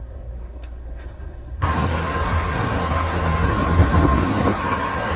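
Low rumble of the train riding, then an abrupt change about two seconds in to an Amtrak Siemens ALC-42 Charger diesel-electric locomotive idling at the platform: a loud steady engine rumble with a steady whine over it.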